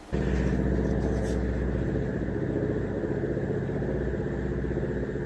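A steady low, engine-like hum that starts abruptly a moment in and holds level.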